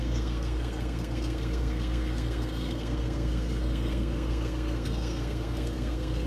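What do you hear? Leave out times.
Glassblowing bench torch burning with a steady rushing hiss, over a low steady hum.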